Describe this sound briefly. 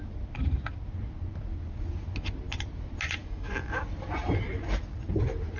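Small clicks and taps of tools and fingers on a smartphone's plastic frame and internal parts as it is taken apart, scattered and irregular.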